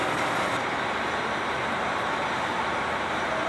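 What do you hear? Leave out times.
Steady running noise of a JR Hokkaido KiHa 261-series diesel express train (the Hokuto) stopped at a station platform.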